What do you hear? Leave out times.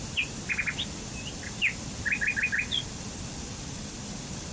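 Steady rush of a small waterfall cascading over rocks in a stream.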